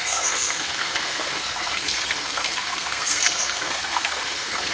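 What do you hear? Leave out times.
Shallow rocky creek flowing over stones: a steady wash of running water.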